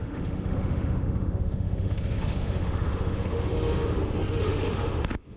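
Wind buffeting the microphone: a loud, steady low rumble that drops away suddenly near the end.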